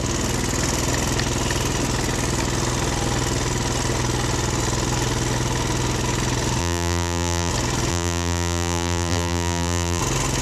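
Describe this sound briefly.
ATV engine running at a steady, unchanging pace with no let-up or revving.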